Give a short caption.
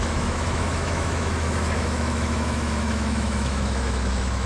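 Caterpillar D7G bulldozer's diesel engine running under load, its pitch rising and falling, with a faint high whine that swells and fades.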